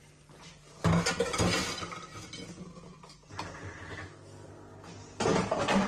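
Metal air fryer basket and ceramic plate clattering as chicken and fries are tipped out: a sharp knock about a second in with rattling after it, then another loud clatter near the end.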